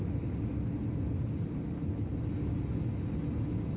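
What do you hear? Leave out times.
Airliner's turbofan engines heard from inside the passenger cabin in flight: a steady, even low rumble with a faint constant hum.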